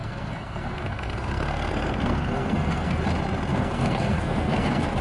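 Farm tractor's diesel engine running under load as it pulls a tipping trolley through soft ground, getting louder about one and a half seconds in. Short clattering knocks join in during the second half.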